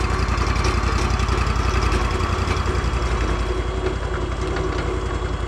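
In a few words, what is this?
sawmill engine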